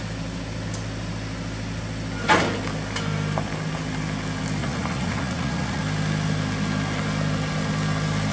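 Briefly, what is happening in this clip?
Kubota tractor's diesel engine running steadily while towing the sawmill bedframe on a small trailer, slowly growing louder.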